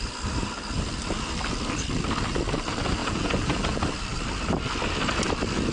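Mountain bike rolling over a dirt trail: low rumble of tyres and wind on the microphone, with the bike rattling and clicking over bumps throughout.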